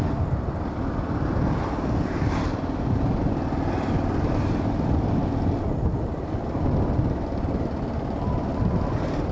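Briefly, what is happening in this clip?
Motorcycle engine running while riding, with heavy wind rumble on the microphone.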